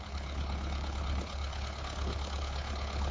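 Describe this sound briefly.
Airman PDS185 towable air compressor running on its 4-cylinder Isuzu diesel, with a steady engine note and a strong hiss of air.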